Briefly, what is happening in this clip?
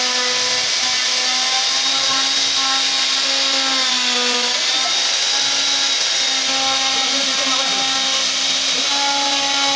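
Electric plunge router running steadily with a small carving bit, cutting a pattern into a wooden board. A continuous high whine over hiss, its pitch sagging slightly now and then as the bit is pushed through the wood.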